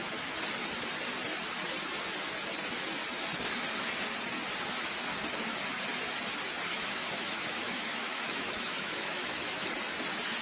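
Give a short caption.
Heavy rain falling steadily: a dense, even hiss of rain with the occasional sharper drop hitting close by.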